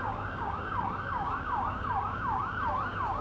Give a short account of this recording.
Rain in Mexico City during the night on 18th of july (World Listening Day 2015) recorded from the balcony above the Alameda Park (downtown Mexico City). Thunder and rain, voices and cars in background. Some police siren (during a long time at the end). WLD 2015, Recorded by a MS Setup inside a Cinela Zephyx Windscreen and Rain Protection R-Kelly, Sound Devices 788T Recorder + CL8